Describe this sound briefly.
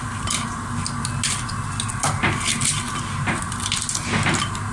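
Crisp deep-fried papdi (maida and ghee crackers) being snapped and crumbled by hand over a glass bowl.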